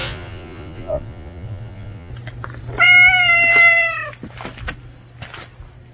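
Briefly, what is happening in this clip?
Calico cat meowing repeatedly, about six calls.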